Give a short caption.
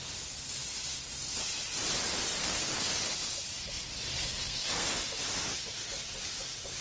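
Krauss-built 0-4-0 steam tank locomotive 'The Bug' hissing steam from its open cylinder drain cocks as it moves slowly past.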